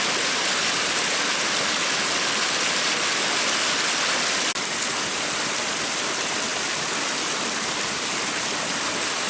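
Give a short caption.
Forest stream rushing over rocks.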